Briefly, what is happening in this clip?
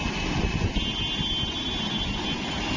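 Heavy gush of pumped canal water pouring from a wide outlet pipe into a brick tank, a loud continuous rushing splash. Underneath it runs the old black diesel engine driving the pump.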